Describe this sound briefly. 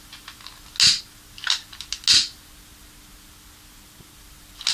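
A few sharp metallic clicks and knocks as metal tools are handled around a small model steam engine.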